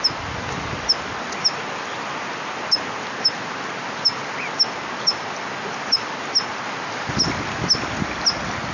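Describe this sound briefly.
Alpine meadow ambience: short, high chirps repeat over a faint steady hiss of running water.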